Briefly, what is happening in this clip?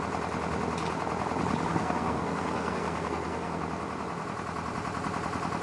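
A sailing yacht's inboard engine running steadily at low speed while the boat motors along, with a rapid, even knocking beat.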